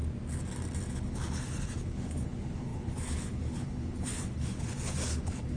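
Marker tip scratching across a paper cup in short, irregular strokes while outlining a drawing, over a steady low hum.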